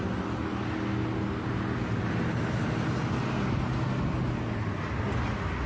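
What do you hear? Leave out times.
Diesel engines of heavy earthmoving machinery running steadily.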